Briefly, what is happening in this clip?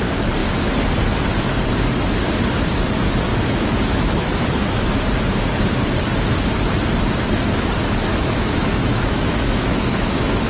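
Small mountain creek running steadily: a constant, even rush of water.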